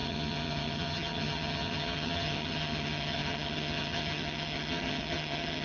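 Shortwave static from a vintage Norelco Bi-Ampli tube radio's loudspeaker as the dial is tuned between stations in the 31-metre band: a steady hiss over a low hum, with no station coming through.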